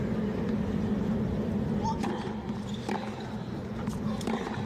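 Tennis ball struck by rackets in a hard-court rally: sharp hits beginning about two seconds in, a serve and then returns roughly a second apart. Under them is the steady hum of a large stadium crowd.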